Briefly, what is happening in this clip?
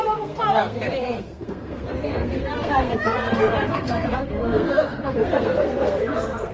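A group of women chattering, several voices overlapping at once.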